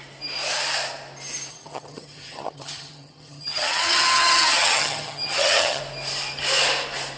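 Cordless drill run in several short trigger bursts, with one longer spin-up and wind-down about three and a half seconds in, while a bit is set in its chuck.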